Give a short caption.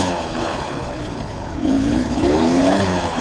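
Dirt bike engine being ridden hard off-road.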